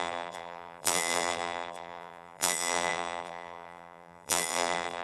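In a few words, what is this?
pistol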